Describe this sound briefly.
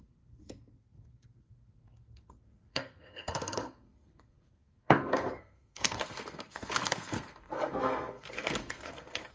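Crinkling of a foil coffee-bean bag being opened and handled, on and off, with whole coffee beans rattling into the stainless-steel bowl of a DR MILLS DM-7452 blade coffee grinder.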